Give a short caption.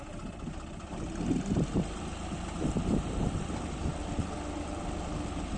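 Diesel engine of a John Deere 5530 tractor running a Dasmesh 912 tractor-mounted combine harvester, running steadily with the harvester's machinery turning.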